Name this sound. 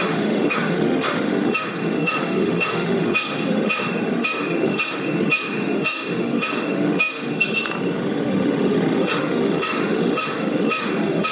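hammer on anvil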